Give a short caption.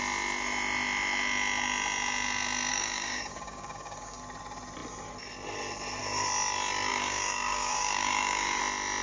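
Tungsten-carbide-tipped electric planer blade being ground on a thin wheel spinning on an electric motor.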